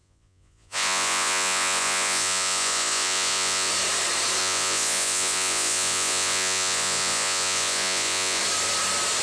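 Eureka Powerline 10-amp upright vacuum cleaner switched on about half a second in, then running loud and steady with a thin high whine over the motor noise while it is pushed across a hard floor.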